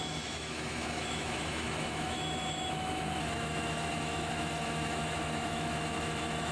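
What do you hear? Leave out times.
Sany SR150C rotary piling rig's diesel engine running steadily.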